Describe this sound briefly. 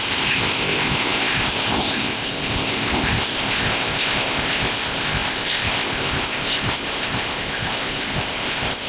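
Automatic wire mesh welding machine running: a steady, loud hiss with no clear rhythm.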